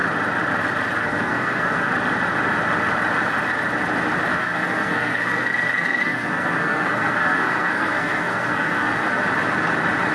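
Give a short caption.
Milling machine spindle running a roughing end mill at 350 RPM, cutting a flat into a round bar.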